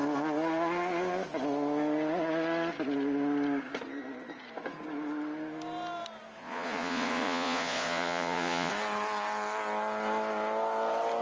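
Two rally cars taken one after the other through a tight bend, a Citroën DS3 and then a Peugeot 106: the engines rev hard, the pitch climbing and dropping with brief dips at gear changes. The second car comes in loud about six seconds in.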